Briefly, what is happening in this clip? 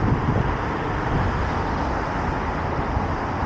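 Steady downtown street traffic noise.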